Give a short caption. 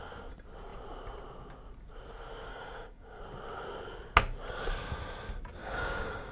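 Hand-assembly noises from a metal headset stand.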